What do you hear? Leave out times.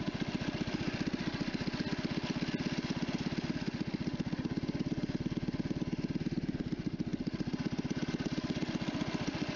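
A 212cc single-cylinder four-stroke small engine running steadily under load, driving a kayak's propeller, with the propeller churning and splashing the water close by.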